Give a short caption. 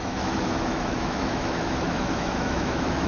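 Airbus A319 jet engines running at taxi power, a steady rumble and hiss.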